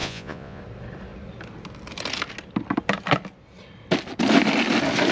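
Crushed ice crunching and shifting in a plastic cooler as a hand digs through it. There are scattered sharp crunches mid-way, then a steady rush of sliding ice from about four seconds in as a whole hogfish is pulled out of it.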